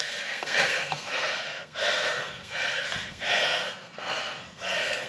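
A man breathing hard and rhythmically, a little more than one breath a second, from the effort of prying a rubber exhaust hanger off with a screwdriver.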